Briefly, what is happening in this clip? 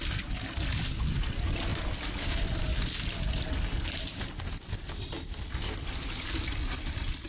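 Tap water running and splashing into a plastic tub, with the metal links of a dog's leash chain clinking now and then.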